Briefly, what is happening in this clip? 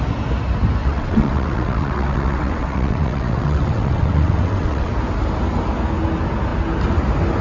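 Road traffic with buses driving past: a steady low rumble of diesel engines and tyres, with faint engine tones rising and fading as vehicles go by.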